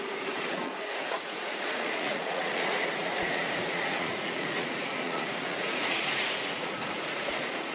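Small hard wheels of a wheeled carry-on suitcase rolling and rattling steadily over a hard floor as it is pulled along at walking pace.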